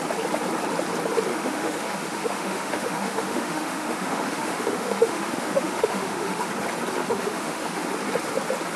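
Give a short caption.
Small creek running over a low rock step into a shallow pool: a steady rush of water with small irregular splashes.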